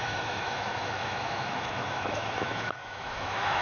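A low steady hum of ground ambience, broken about three seconds in by a single sharp crack of a cricket bat striking the ball. The ball is a short delivery hit for six, taken off the top edge rather than the middle of the bat.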